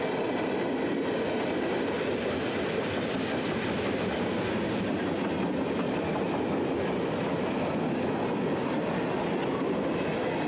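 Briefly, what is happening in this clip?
Freight cars of a CSX manifest train, tank cars and covered hoppers, rolling past close by: a steady loud rumble of steel wheels on the rails with a clicking rhythm.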